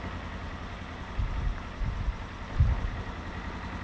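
Polaris Ranger XP 1000 side-by-side's twin-cylinder engine idling with a steady low rumble. A few short, dull low thumps come in the middle.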